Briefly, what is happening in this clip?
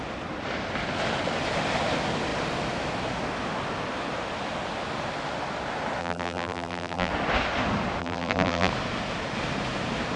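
Ocean surf.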